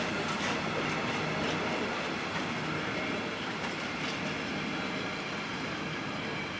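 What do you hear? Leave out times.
Container freight train wagons rolling past at speed: a steady rush of steel wheels on rail, with irregular clicks as wheels cross rail joints.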